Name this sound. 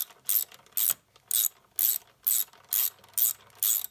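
ratchet wrench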